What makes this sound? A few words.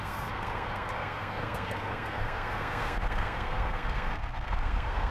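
road traffic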